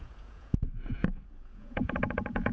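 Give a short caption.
Sailing yacht under spinnaker: wind rumble with creaks and knocks from the gear.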